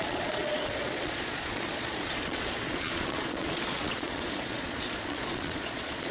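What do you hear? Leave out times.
Light rain falling steadily on a muddy yard and its puddles.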